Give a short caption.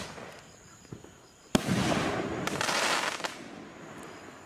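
Shogun 44 Magnum reloadable canister shells fired one at a time from a mortar tube. Each shot is a sharp launch thump.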